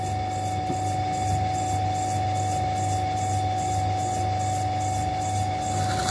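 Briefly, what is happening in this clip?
Pillar drill running.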